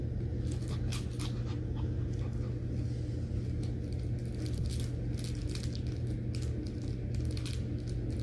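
A Morkie puppy chewing and gnawing a plush dog toy: irregular crunchy crackles and crinkles from the fabric, over a steady low hum.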